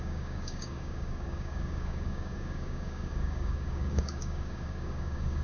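Computer mouse clicks: a pair of quick clicks about half a second in and a short cluster of clicks around the middle of the second half, over a steady low hum.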